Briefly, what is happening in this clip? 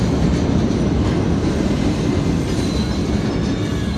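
MBTA Red Line subway train pulling into an underground station platform.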